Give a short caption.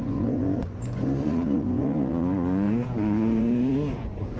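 Dirt bike engine revving up and easing off again and again.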